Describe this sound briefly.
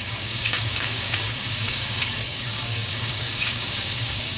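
Butter sizzling as it melts in a hot frying pan.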